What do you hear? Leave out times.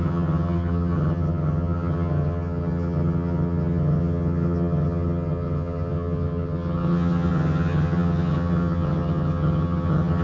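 Exhaust note of a Yamaha SR400's single-cylinder four-stroke engine through a Goods tapered-cone slip-on muffler, running steadily while riding.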